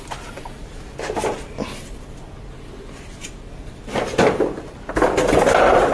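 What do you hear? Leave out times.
Hard plastic toy web launcher being handled.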